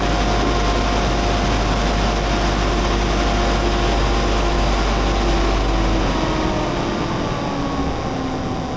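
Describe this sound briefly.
12 V DC cooling fan speeding up under a thermistor speed controller as the sensor is heated.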